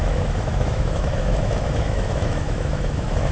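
A motorcycle engine idling steadily, a low, even rumble.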